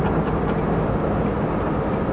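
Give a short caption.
Semi-truck's diesel engine and tyre noise heard inside the cab while driving on the motorway, a steady rumble and hum.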